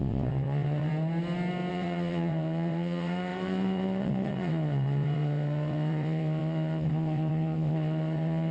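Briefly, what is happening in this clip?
Chevrolet Chevy race car's four-cylinder engine heard from inside the cabin, running hard at racing revs. The pitch climbs and holds on the straights and dips at gear changes and braking.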